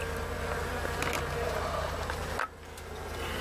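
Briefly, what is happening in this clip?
Honey bees from a large established hive buzzing in a steady, humming drone.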